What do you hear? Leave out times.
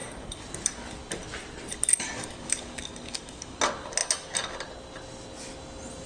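Irregular metal clicks and clinks of hand tools on a Campagnolo aluminium crank arm, as a crank puller is threaded in and an adjustable wrench is fitted onto it.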